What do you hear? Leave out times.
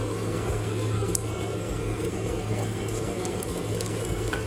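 Soup being poured from a metal pot into a ceramic bowl: a steady liquid trickle over a constant low hum.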